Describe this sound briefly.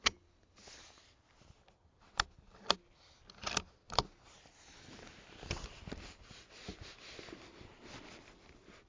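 Sharp metallic clicks and clacks of an L96A1 bolt-action sniper rifle being handled and loaded: the magazine is pushed home and the action is worked.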